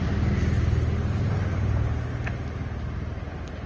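Small motorcycle engine of a sidecar street-vendor cart running steadily and fading as it moves off down the street.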